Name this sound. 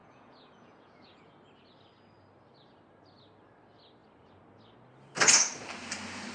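door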